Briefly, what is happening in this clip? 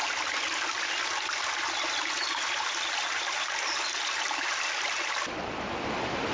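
Stream water flowing over rocks, in a series of short clips that cut abruptly from one to the next.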